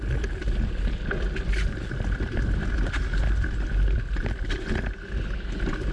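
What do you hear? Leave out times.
Mountain bike rolling over a dirt singletrack, heard from a camera mounted on the rider or bike: a steady low rumble of wind and trail vibration, with sharp rattles and knocks as the bike goes over roots and bumps.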